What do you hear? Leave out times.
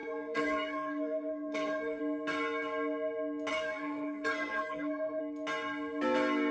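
Church bells rung by hand, heard close up in the tower: one bell struck in rapid, steady strokes, its tones ringing on between strokes.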